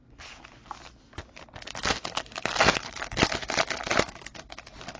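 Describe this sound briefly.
Plastic wrap and cardboard card-box packaging being torn open and crinkled as a sealed Panini Phoenix football card box is unwrapped.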